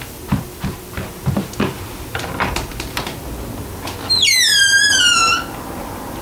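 A few soft thumps and clicks, then a door creaking open on its hinges for about a second, the creak sliding down in pitch.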